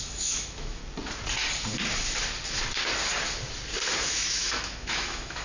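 Marker pen scratching on paper in a series of short strokes, then a sheet of paper rustling as it is lifted and bent about four seconds in.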